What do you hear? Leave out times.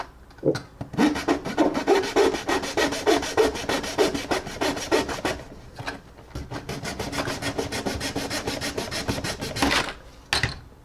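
Fine-toothed razor saw cutting through a cast resin casting block: quick back-and-forth rasping strokes.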